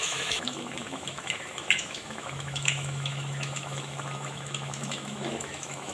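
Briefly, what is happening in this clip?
Marinated chicken pieces deep-frying in hot oil in a kadai.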